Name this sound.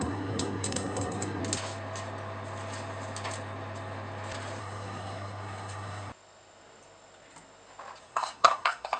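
sprinkles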